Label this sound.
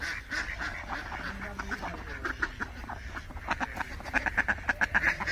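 duck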